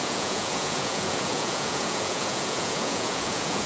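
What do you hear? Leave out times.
Small waterfall splashing steadily into a rock pool: an even, unbroken rush of falling water.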